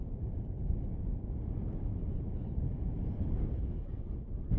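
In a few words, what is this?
wind noise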